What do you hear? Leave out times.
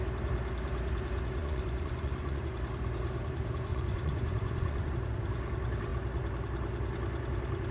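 Small crawler bulldozer's diesel engine running steadily as the dozer pushes soil.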